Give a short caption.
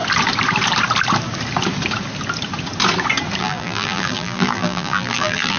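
Hands washing raw cow heart in a metal basin of water: splashing and dripping.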